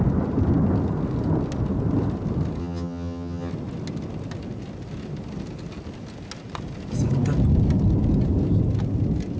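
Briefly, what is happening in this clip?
Thunder rumbling over steady heavy rain, from a strike about 1.7 km away. The rumble comes in several long swells.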